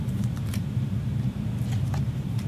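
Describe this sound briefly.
Steady low background hum, with a few faint, light clicks and ticks scattered through it.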